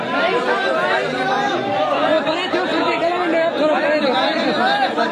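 Many men talking over one another at once: crowd chatter.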